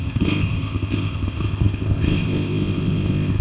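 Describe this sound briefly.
Honda CRF dirt bike engine running on an off-road trail ride, its revs rising and falling, with scattered knocks and clatter.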